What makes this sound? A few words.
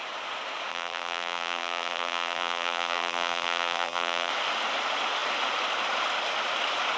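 stream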